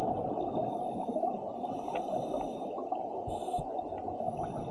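Scuba breathing heard underwater: a steady bubbling, gurgling rush of regulator exhaust, with short hisses of air about two and three and a half seconds in.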